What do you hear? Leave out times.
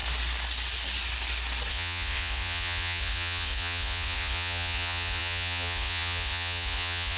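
Marinated chicken breast sizzling steadily as it fries in hot oil in a wok, with a steady low hum underneath.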